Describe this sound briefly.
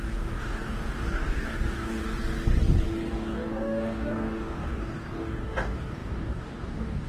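City street ambience: a steady hum of road traffic and engines.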